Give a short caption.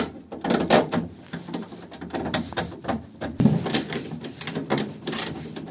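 Cordless drill with a step drill bit boring through painted sheet metal.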